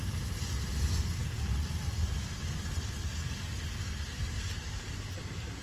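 Small steam locomotive pulling a carriage slowly across a level crossing: a steady low rumble with steam, fading gradually as it moves away.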